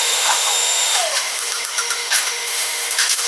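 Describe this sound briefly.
Schaublin 102N lathe running with a steady machine hum, with many sharp clicks and taps from work at the machine.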